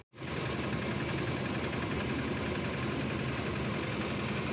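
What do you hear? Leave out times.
Rail inspection motor trolley's engine running steadily as the trolley rolls along the track, a loud, even mechanical noise.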